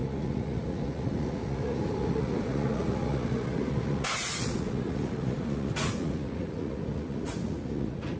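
Steady low rumble of a train running on the track, heard from on board. A loud sharp crash of noise comes about four seconds in, followed by shorter, weaker ones about six, seven and a half and eight seconds in.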